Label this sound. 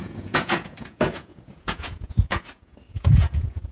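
footsteps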